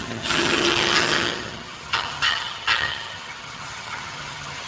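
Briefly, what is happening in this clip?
Steel bolts and hardware knocking and scraping against a truck's steel mounting channels as they are worked into the holes.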